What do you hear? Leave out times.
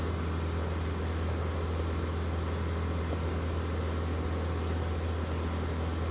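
Light single-engine propeller plane's piston engine and propeller heard inside the cockpit: a deep, steady drone in level cruise.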